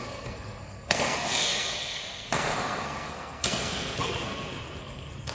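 Badminton racket strikes on a shuttlecock in a doubles rally: four sharp hits a second or two apart, each ringing on in the echo of a large hall.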